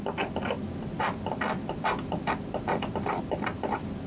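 Steel point scratching hatch lines into a metal printing plate: quick, uneven scratchy strokes, several a second.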